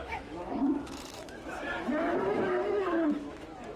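A young Camargue bull (taü) bellowing: one long call about two seconds in that rises and falls in pitch.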